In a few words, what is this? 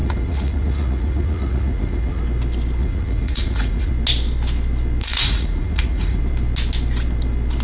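slime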